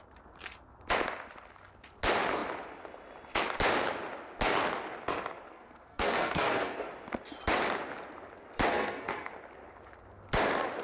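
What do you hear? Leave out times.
A 9-shot consumer firework cake firing.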